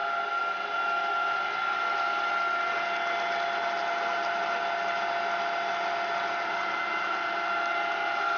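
Electric gear motor driving the plow mixer's shaft, running steadily with a constant high whine over a mechanical hum.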